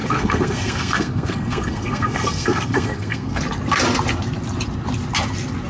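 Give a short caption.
XL bully dogs lapping water from a galvanized metal bucket, a steady wet lapping with many small splashy clicks.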